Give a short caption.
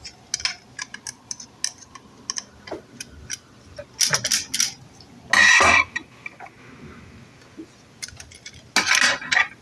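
Small plastic parts of a toy train engine being handled with a small screwdriver: irregular clicks, taps and light clatters, with a few louder knocks as the pieces are turned over and fitted.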